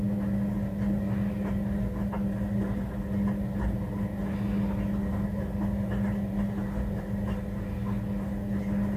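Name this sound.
machine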